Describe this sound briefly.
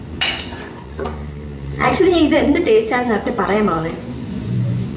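Metal spoon clinking and scraping against a stainless-steel bowl while stirring crêpe batter.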